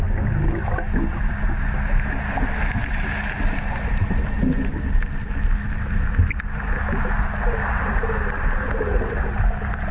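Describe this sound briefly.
Underwater sound picked up by a camera in a waterproof housing.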